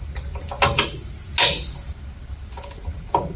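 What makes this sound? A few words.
hand tools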